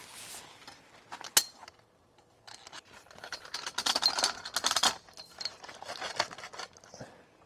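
Tarp strap being pulled tight through its buckle, with the tarp fabric rustling. A sharp click comes about one and a half seconds in, then a couple of seconds of rasping, clicking and rustling, and a few fainter clicks near the end.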